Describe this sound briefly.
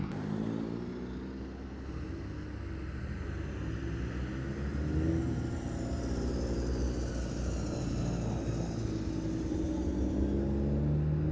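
Several cars driving past slowly one after another.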